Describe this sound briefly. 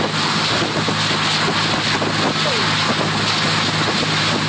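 Passenger ferry's engines running with a steady low hum, under wind buffeting the microphone on the open deck.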